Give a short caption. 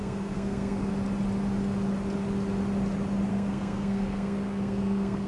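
Ambient soundtrack drone: one steady low note with an overtone, held over an even rushing noise.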